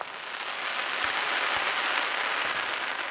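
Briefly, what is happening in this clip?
Fireworks display.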